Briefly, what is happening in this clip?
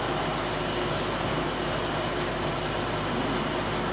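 Steady mechanical din of a Wood-Mizer LT50 band sawmill running, with no breaks or distinct knocks.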